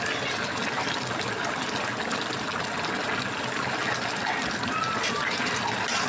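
A pot of rice bubbling vigorously on a gas stove, a steady watery hiss and burble. Near the end a sharp clink as a spoon goes into the pot to stir.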